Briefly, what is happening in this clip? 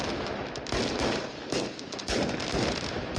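Fireworks display: a rapid, continuous barrage of bangs from shells bursting overhead.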